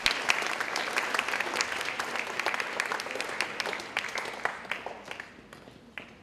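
Audience applauding, many hands clapping at once. It starts suddenly, holds for about five seconds, then dies away to a few scattered claps near the end.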